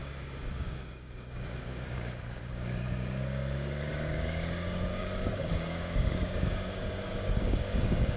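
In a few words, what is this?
motorcycle engine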